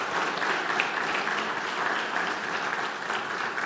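Congregation applauding, a steady patter of many hands clapping that eases slightly near the end.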